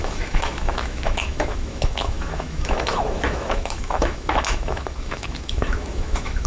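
Close-miked chewing and biting of Indian sweets, with many irregular wet mouth clicks and smacks.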